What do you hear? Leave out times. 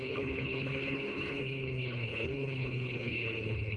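Single-cylinder four-stroke engine of a YCF 125cc pit bike, heard close up on board, revving hard through a lap: the pitch climbs on each straight, drops with a quick break at each gear change, and falls away as the bike slows into corners.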